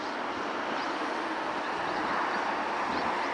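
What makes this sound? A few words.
jet engine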